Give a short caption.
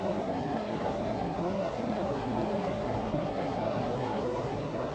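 Steady wind rush over the microphone of a camera on a moving road vehicle, mixed with the vehicle's running and tyre noise.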